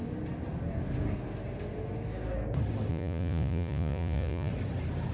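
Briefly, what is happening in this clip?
A city bus heard from inside its cabin.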